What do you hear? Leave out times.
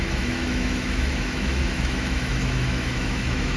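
A steady low mechanical hum, such as from a small fan or blower.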